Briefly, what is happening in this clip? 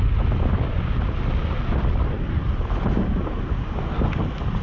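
Wind rushing over the microphone of a camera mounted on a moving road bicycle: a steady, deep rumble.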